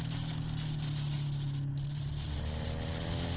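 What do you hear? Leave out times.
Motorcycle engine running while riding, heard with the wind rushing past.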